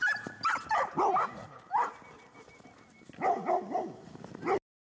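Dogs barking and yipping in short, loud bursts, several in quick succession. The sound cuts off suddenly shortly before the end.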